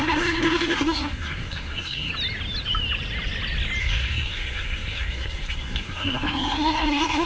Birdlife on swampy riverside of Lemmjõgi, Estonia - Morning on river floodplain
Windy morning on riverplain. Great Snipe, distant thrushes etc
Suure-Jaani vald, Viljandi maakond, Eesti, 1 May 2013